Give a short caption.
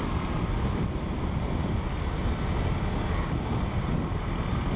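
Motor scooter riding in city traffic, heard from a camera mounted on the bike.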